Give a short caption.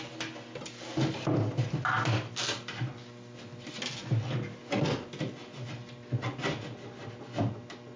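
Pinball machine backglass being fitted into the wooden backbox.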